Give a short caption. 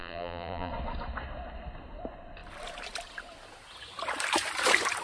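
A hiker's irregular footsteps and scuffs on a wet woodland trail, with rustle and knocks from a hand-held camera.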